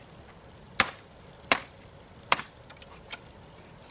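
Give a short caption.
Axe chopping wood.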